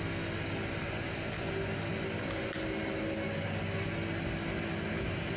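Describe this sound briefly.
Handheld butane mini torch burning with a steady roar, its flame heating seized brake line fittings at the ABS unit to loosen them, with a few sharp clicks along the way.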